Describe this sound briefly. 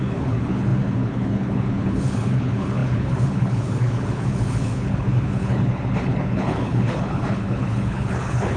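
New York City Subway 2 train rolling slowly into a station: a steady low hum under the rumble of the cars.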